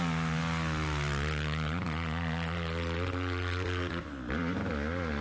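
Off-road hill-climb engine running at high, steady revs for about four seconds, then falling and rising in quick throttle changes near the end.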